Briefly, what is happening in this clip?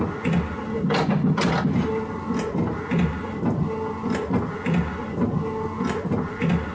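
Epson EcoTank ET-8550 inkjet photo printer printing: a quiet, even run of soft ticks as it works.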